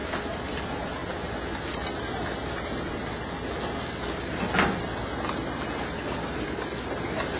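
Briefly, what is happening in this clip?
Steady rush and rumble of a fishing boat under way, engine and wake water, with a few knocks and clatters as pole-caught fish hit the deck chute.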